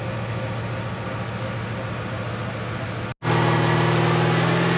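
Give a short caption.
Twin-turbo LS V8 in a Toyota 80-series Landcruiser running on a chassis dyno: it idles steadily.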